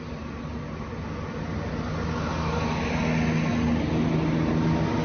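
Chiltern Railways Class 168 Turbostar-type diesel multiple unit running past close by along the platform. Its underfloor diesel engines drone over the wheel and rail noise, growing steadily louder as the coaches draw level, and a higher engine tone rises slightly near the end.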